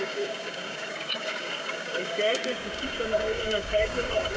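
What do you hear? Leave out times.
Muffled underwater sound of a swimming pool picked up by a submerged camera during underwater rugby.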